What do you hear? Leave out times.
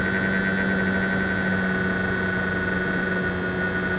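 Electric motor and propeller of a HobbyZone Champ RC plane, heard from a keychain camera riding on the plane: a steady whine over rushing air.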